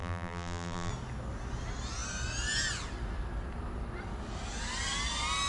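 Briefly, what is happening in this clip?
FPV quadcopter's brushless motors whining, their pitch rising and falling with the throttle.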